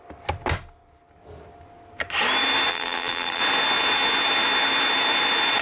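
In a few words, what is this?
magnetic drill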